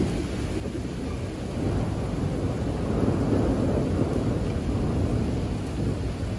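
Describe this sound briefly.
Steady rain with low rolling rumbles of thunder that swell and fade several times.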